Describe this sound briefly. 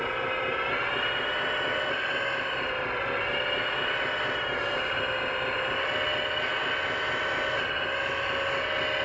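1/14-scale RC Cat 330D hydraulic excavator working: a continuous high whine from its hydraulic pump that wavers up and down in pitch as the boom and bucket load up while digging and swinging.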